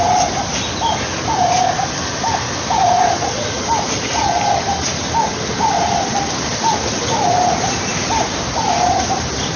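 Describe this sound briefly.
A dove cooing.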